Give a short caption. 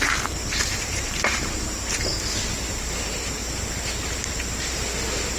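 Steady high-pitched insect chirring from the plantation.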